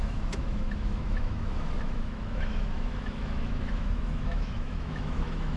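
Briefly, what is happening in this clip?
Diesel engine of a refuse collection truck running as it drives, heard from inside the cab, its low note rising and falling as it speeds up and slows.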